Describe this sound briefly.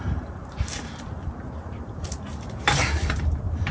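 Lug-nut wrench and socket clicking and clanking against the lug nuts of a Mercedes Sprinter van's front wheel.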